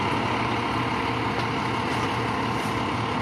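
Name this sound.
fire engine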